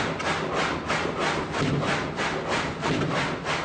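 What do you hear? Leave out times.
12 hp Farrar & Trefts horizontal engine running on steam or compressed air.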